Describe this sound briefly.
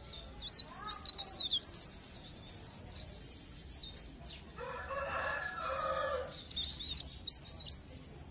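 Leaf warbler (cikrak daun, called pare-pare) singing.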